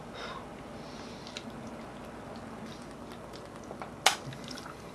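Water being drunk from a plastic bottle: soft gulping and swallowing, with one sharp click about four seconds in.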